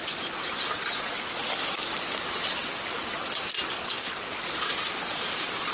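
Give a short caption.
Camping gear being handled: rustling of a fabric pouch and backpack with metal clinks as a Decathlon Quechua 500 wood-burning stove is taken out, in a few bursts.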